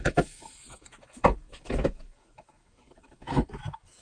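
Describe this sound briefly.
Scattered light knocks and clicks of small wooden parts being handled, fitted together and set down on a plywood workbench. The knocks come at irregular intervals.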